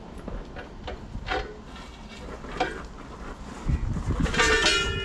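Steel parts of a Massey Ferguson disk harrow being handled during assembly: scattered metal clinks and knocks, then about four seconds in a heavy clank after which the steel rings on with a sustained, bell-like tone.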